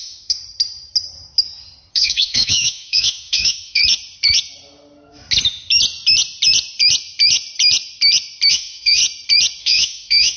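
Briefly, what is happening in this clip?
Peach-faced lovebird calling.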